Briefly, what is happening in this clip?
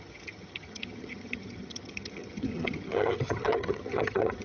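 Underwater sound through a camera held below the surface: irregular clicks and knocks over a muffled wash of water.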